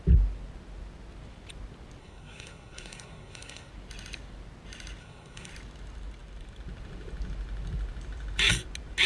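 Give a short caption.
Airsoft electric rifle firing single shots.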